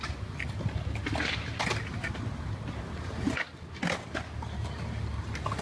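Skateboard wheels rolling on concrete with a steady low rumble, broken by several sharp clacks of boards hitting the ground. The loudest clacks come about three and a half seconds in.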